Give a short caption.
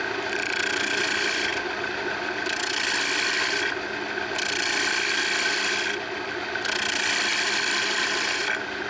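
A gouge cutting across the face of a walnut plate spinning on a wood lathe.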